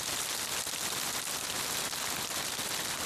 Rain in a corn field, near
REC: Rode NT-2
17 November 2015, ~03:00